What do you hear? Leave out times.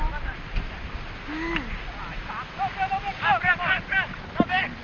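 Birds honking over and over in a dense series of short, bending calls, with the sharp knocks of galloping polo ponies' hooves on turf.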